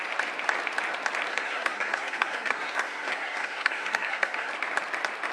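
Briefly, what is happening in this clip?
Audience applauding.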